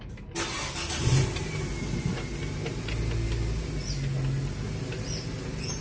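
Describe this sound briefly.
An engine running steadily.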